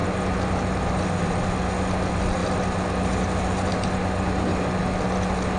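Steady low electrical hum with background hiss from the recording setup, with a couple of faint mouse clicks late on.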